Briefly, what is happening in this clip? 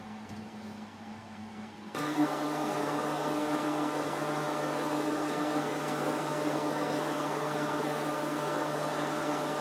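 Laser cutter running: a quieter start with a few clicks.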